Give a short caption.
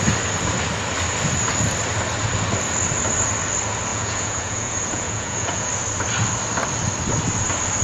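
Steady high-pitched chorus of insects, with an uneven low rumble underneath.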